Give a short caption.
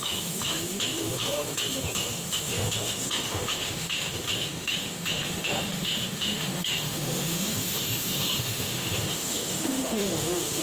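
Long metal ladle scraping and clanking against a large iron wok as rice is stir-fried, over a steady sizzle.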